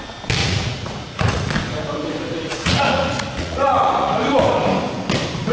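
A foot-volleyball ball being kicked and headed, and bouncing on a hardwood gym floor: a few sharp thuds, about a second apart early on and then one near the middle, each echoing around the hall.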